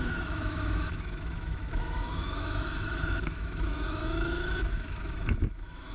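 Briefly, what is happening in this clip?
Electric drive motor of a 1/10-scale autonomous race car whining, its pitch rising and falling again and again as the car speeds up and slows through the laps, over a steady low rumble. Two sharp knocks come along the way.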